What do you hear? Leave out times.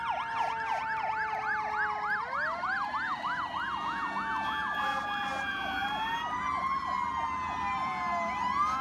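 Several fire engine sirens sounding at once and out of step with each other. Some wail quickly up and down.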